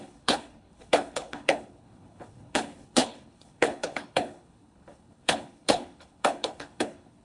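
Heeled dance shoes striking and scraping a concrete floor in folklórico footwork, the tornillo step of scrape, heel, stomp, stomp. Sharp taps come in repeating clusters of two to four.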